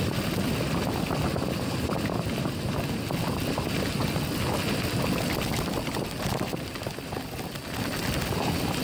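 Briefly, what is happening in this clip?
Mountain bike rolling down a steep dirt descent: tyres rumbling over rough ground and the bike rattling with many small knocks, with wind noise on the microphone.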